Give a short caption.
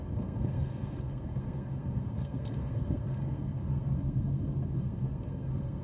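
Car cabin noise while driving: a steady low engine hum and road rumble.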